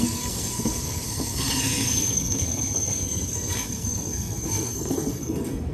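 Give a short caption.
Passenger train coaches rolling past along the platform.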